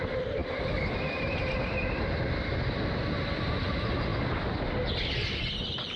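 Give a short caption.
Electric go-kart driven hard on a smooth concrete track: a steady whine from its electric motor over a dense rumble of tires and chassis.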